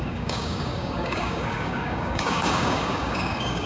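Badminton racket strikes on a shuttlecock during a rally: a sharp hit about half a second in and two more close together past the middle, over steady background noise of a large hall. Faint high squeaks near the end.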